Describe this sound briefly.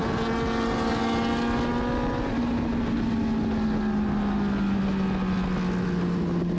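Kawasaki Z900's inline-four engine pulling hard on a race track.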